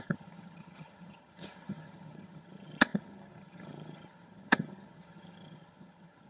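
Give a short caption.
A domestic cat purring faintly and steadily, with several sharp clicks over it, a few in quick pairs, as a computer is worked.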